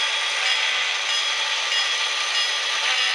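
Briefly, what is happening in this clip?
H0 scale model BNSF diesel locomotives (SD40-2 and GE AC4400 models) and hopper cars running along the track: a steady, high-pitched mechanical whirring from the motors and wheels on the rails, with little bass.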